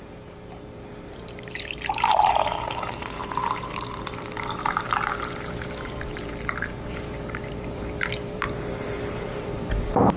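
Coffee poured from a stainless steel travel coffee press into a ceramic mug, a faint splashing trickle that comes and goes over a few seconds. It is followed by a few light clicks and a single knock about nine and a half seconds in as the press is set down on the table.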